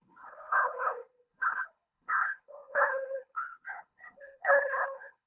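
A quiet, indistinct voice in short broken bursts, heard over a video-call connection.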